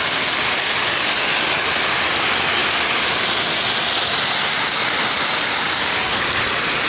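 Muddy water pouring over a low concrete ledge into foaming water: a loud, steady rush.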